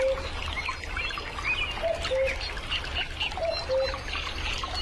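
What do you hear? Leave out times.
Common cuckoo giving its two-note 'cu-ckoo' call.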